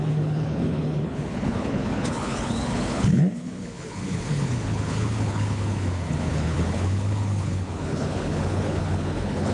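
Lamborghini Aventador LP700-4's V12 engine idling, with one sharp rev blip a little under three and a half seconds in that cuts off suddenly. After the blip the idle drops to a lower, steady note.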